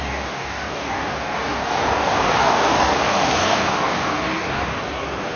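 Road traffic on a mountain climb: a tractor-trailer's diesel engine droning low under a rushing noise of tyres and passing vehicles, which swells to its loudest about halfway through and then eases.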